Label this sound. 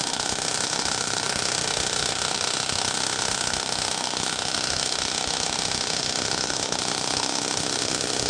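model airplane engine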